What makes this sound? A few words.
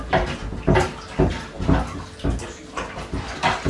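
water splashing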